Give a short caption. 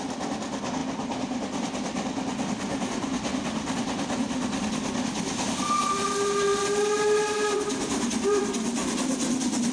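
Harz narrow-gauge steam tank locomotive 99 7224 (DR class 99.23–24) approaching and passing with its train, its running sound growing steadily louder.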